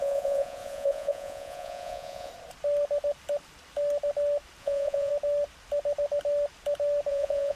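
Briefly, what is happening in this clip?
Morse code (CW) tones from a Recent RS-978 transceiver, keyed on and off in dots and dashes. Stretches of received CW sit faintly in a narrow band of receiver hiss.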